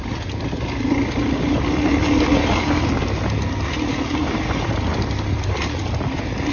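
Suzuki DR-Z400E dirt bike's single-cylinder four-stroke engine running steadily, its pitch wavering slightly.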